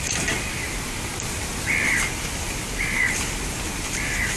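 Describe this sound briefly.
Small tits at hanging wire garden feeders.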